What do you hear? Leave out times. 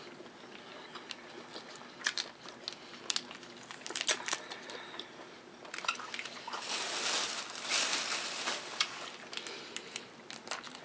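Close-up eating and handling sounds: crunching and crinkling with many short sharp clicks, as a plastic sauce packet is bitten and worked open at the mouth.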